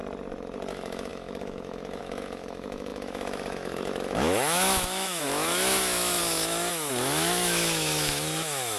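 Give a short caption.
Two-stroke chainsaw cutting wood.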